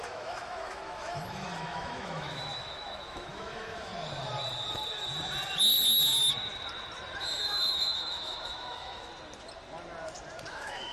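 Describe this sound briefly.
Busy wrestling-tournament hall: shouting voices of coaches and spectators and thuds of wrestlers on the mat, with long, shrill referee whistle blasts several times.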